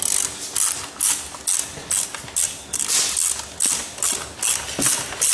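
Socket ratchet wrench clicking in quick back-and-forth strokes, about two a second, as the nuts holding an AEC Routemaster engine's cylinder barrel to its crankcase are undone.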